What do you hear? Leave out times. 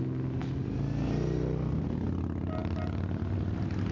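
Motorcycles riding past one after another in a parade, each engine note swelling and falling away as it goes by.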